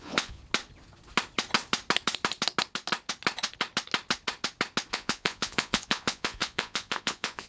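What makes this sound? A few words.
hammer tapping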